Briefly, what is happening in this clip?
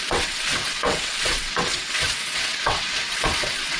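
Fried rice sizzling in a hot pan while a spatula stirs and tosses it, with a steady hiss and frequent irregular scrapes and knocks of the spatula against the pan.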